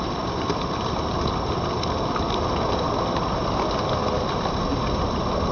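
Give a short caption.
Steady outdoor background hiss with a few faint, scattered clicks.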